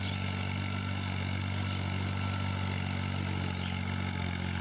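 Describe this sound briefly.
Diesel tractor engine running steadily under load as it pulls a rotary tiller through a flooded rice paddy, a constant low drone.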